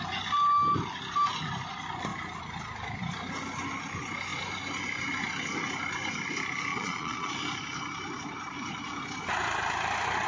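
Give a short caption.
Massey Ferguson tractor's diesel engine running steadily as it pulls a baler through straw.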